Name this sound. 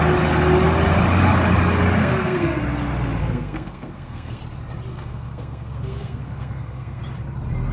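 truck engine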